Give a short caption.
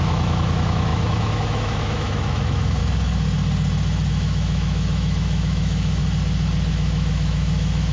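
Brabus-modified 2020 Mercedes-AMG G63's 4.0-litre twin-turbo V8 cold-started in Sport+ mode.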